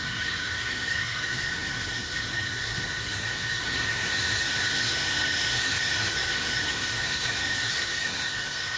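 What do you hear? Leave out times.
Mikoyan MiG-31's twin D-30F6 turbofan engines running as the jet taxis.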